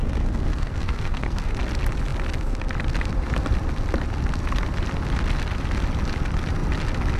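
Heavy rain pelting the rider and the camera on a moving motorcycle: a dense patter of many sharp drop hits over a steady low rumble of wind and engine.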